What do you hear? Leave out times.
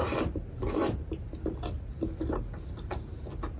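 Close-miked mukbang eating: chewing soft food, green paneer momos and chapagetti noodles, with chopsticks clicking against the plate and dipping bowl in short scattered bursts.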